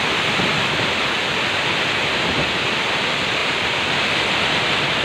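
A waterfall in spate, with muddy floodwater pouring over its ledges in a steady, loud rush of water.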